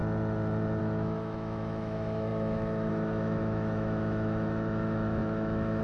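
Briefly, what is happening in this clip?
Outboard motor on a jon boat running steadily at cruising speed, a constant engine drone.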